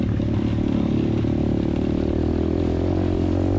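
Apollo RFZ pit bike's single-cylinder engine running at a steady, nearly even speed while being ridden.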